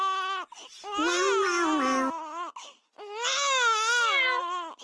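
A voice crying in long, wavering, sobbing wails: three drawn-out cries with short breaks between them.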